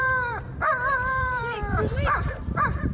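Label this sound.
dog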